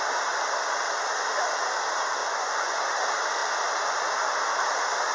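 Tall jet fountain in a pond, its spray falling back onto the water in a steady, unbroken hiss of splashing water.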